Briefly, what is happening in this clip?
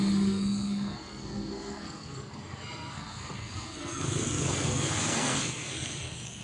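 Outdoor unit of a Bestlife split air conditioner running: a steady electrical hum with a tone and its octave over fan and outdoor noise.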